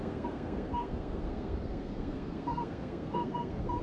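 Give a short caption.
Minelab Equinox 800 metal detector giving clusters of short, same-pitched beeps as its coil sweeps back and forth, signalling metal buried under the coil. The beeps sound over a steady rush of wind and surf.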